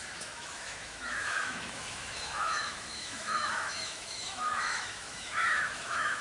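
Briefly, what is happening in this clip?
Crows cawing repeatedly.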